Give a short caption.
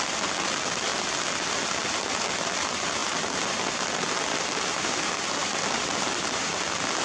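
Steady rain falling on wet surfaces and puddles, an even hiss that does not let up.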